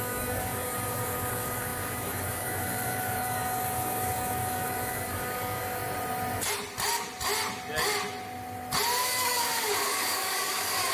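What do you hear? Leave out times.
Magnevane M15 Swordfish pneumatic chainsaw running on compressed air at 5 bar and sawing through a wooden log, a steady machine hiss and whine.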